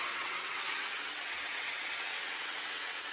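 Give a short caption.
Makita GA9010C 230 mm angle grinder.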